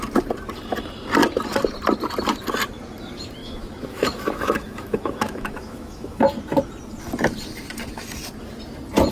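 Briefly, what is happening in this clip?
Split firewood logs knocking and clattering as they are stacked into a clay dome oven.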